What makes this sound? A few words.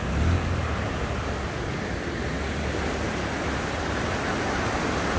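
floodwater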